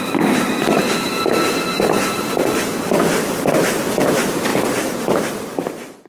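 Footsteps walking at an even pace, about two steps a second, with a faint steady high tone behind them.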